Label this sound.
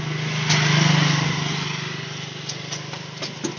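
vehicle, food mixing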